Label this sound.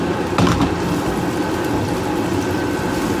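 frying onions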